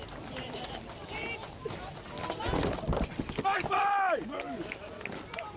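Marching Queen's Guard soldiers' boots and outdoor crowd noise. A loud scuffle with exclamations comes a little under three seconds in as a guardsman runs into a tourist. A soldier's shout of "make way" follows about four seconds in.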